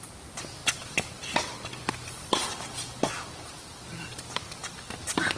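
Tennis balls knocking off racquet strings and bouncing on a hard court: a scatter of short, sharp pops, several close together about a second in and another cluster near the end.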